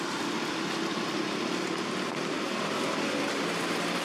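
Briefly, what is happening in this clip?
Steady rain falling on wet ground and pond water, with a low steady hum underneath.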